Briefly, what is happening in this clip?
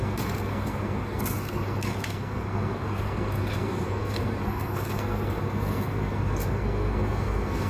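A person chewing bread, with scattered soft mouth clicks, over a steady loud low background hum.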